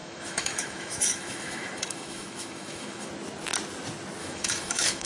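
Metal knitting needles clicking and scraping against each other and the wool yarn as stitches are knitted. The ticks come short and scattered, a few at a time, the loudest near the end.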